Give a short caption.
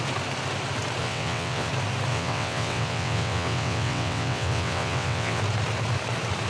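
Heavy rain falling steadily on leafy vegetation.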